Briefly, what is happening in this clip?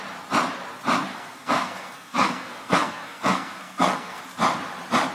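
Hunslet 'Austerity' 0-6-0ST saddle-tank steam locomotive working hard up a gradient with a loaded freight train.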